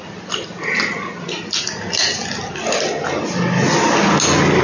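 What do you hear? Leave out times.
Close-up eating sounds.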